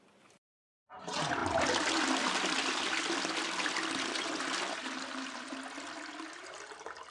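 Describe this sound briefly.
Toilet flushing.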